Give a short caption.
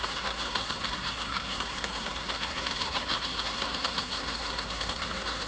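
Model twin-cylinder steam engine running steadily.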